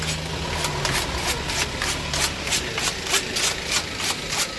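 Knife chopping fried vegetables for kafteji in a metal bowl, a quick steady tapping of about four to five strokes a second. Under it, a low engine hum that fades out about halfway through.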